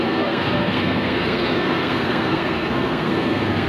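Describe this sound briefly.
Oil sizzling steadily in an iron kadai as burger buns deep-fry, over a gas burner running beneath.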